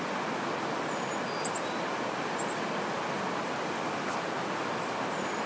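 Steady rush of river water running over a shallow, rocky riffle. A bird gives a few faint, high, short chirps over it.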